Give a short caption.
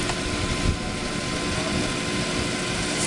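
Clausing 6903 metal lathe running under power with its variable-speed drive while a carbide tool takes a cut on a steel bar: a steady running noise with a held hum.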